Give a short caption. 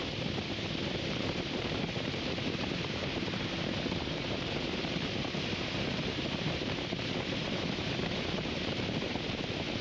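Wind rushing over the microphone on a 2003 Harley-Davidson V-Rod at a steady cruising speed, with the liquid-cooled Revolution V-twin holding a steady, even note underneath.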